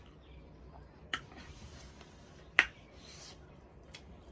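Close-up eating sounds of a person eating chicken and rice by hand: soft chewing and wet mouth noises, broken by a few sharp smacking clicks, the loudest about two and a half seconds in.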